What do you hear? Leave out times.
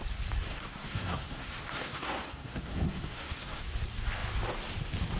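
Rustling and crunching of tall weeds and dry thistles as a dog and a person on foot push through overgrown vegetation.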